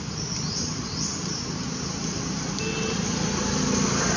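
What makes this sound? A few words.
ambience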